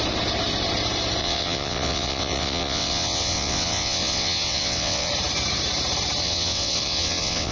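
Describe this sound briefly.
Homemade table-mounted circular saw, driven by an engine, ripping a mahogany log lengthwise into rafter boards. The blade and motor run loud and steady, and the sound shifts several times as the wood is fed through.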